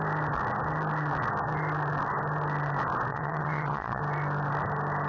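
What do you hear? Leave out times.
Powerboat engine running loud and steady at a constant pitch while the boat is under way, heard from on board.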